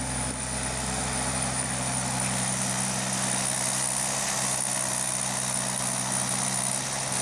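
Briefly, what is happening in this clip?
Case CX36 mini excavator's diesel engine running at a steady speed.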